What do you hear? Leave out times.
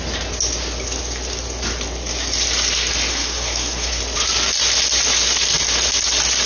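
Hot oil sizzling in a nonstick frying pan as egg-battered perilla leaves (kkaennip jeon) fry.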